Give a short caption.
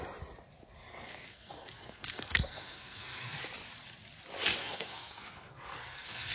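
Hands digging in loose, dry garden soil and handling sweet potato vines: scattered scrapes, crackles and soft knocks.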